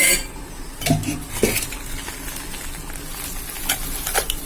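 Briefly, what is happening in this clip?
Stainless-steel bowl handled, giving scattered metal clinks and knocks.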